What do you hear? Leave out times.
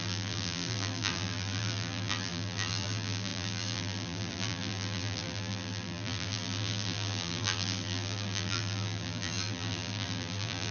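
Wagyu steak sizzling steadily as it sears on a hot teppanyaki steel griddle, with a steady low hum underneath.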